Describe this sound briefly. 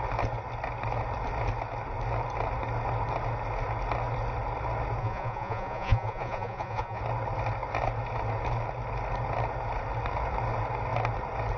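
Wind buffeting and road rumble on a handlebar-mounted action camera on a moving bicycle, a loud steady rush, with frequent small clicks and knocks from bumps in the concrete path.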